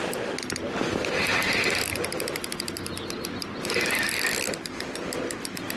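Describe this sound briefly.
Spinning reel clicking rapidly as a hooked zander is played and wound in, with a few short bursts of rushing noise.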